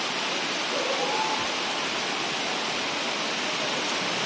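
Heavy rain falling, a loud, steady, dense hiss of downpour.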